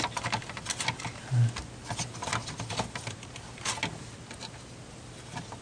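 Irregular small clicks and taps of plastic and metal parts being handled as a CD clock radio's circuit board and perforated metal speaker grille are pushed back into its case, with a sharper click about two and a half seconds in.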